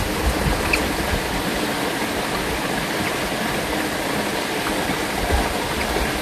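Steady rushing of a stream or running water, with a few faint ticks about a second in and a sharp click near the end.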